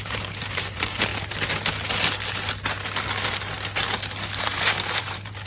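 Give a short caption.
Baking paper and kitchen foil crinkling and rustling as they are handled and folded over meat in a baking tray.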